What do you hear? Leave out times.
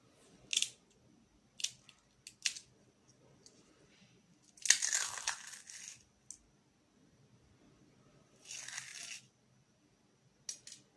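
Crisp fried fuska (pani puri) shells cracking and crunching as they are handled and crushed by hand. First come several short, sharp cracks.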